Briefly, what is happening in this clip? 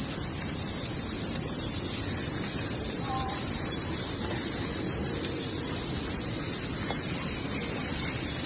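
Steady insect chorus of crickets, a continuous high-pitched shrill that holds level with no pauses.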